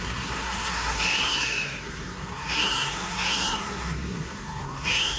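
Hungry parrot chicks giving short, high begging calls that sweep downward: one about a second in, two close together around three seconds in, and another just after five seconds.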